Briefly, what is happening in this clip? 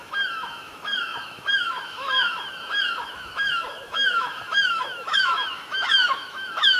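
Seagulls calling over and over as they circle overhead.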